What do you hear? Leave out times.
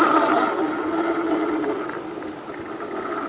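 Small electric RC rock crawler crawling over rocks.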